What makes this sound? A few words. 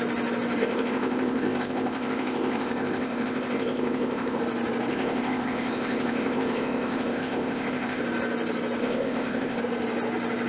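milling machine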